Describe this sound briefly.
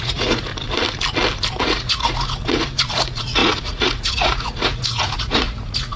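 Hard ice cubes being bitten and chewed close up: continuous rapid crunching and cracking.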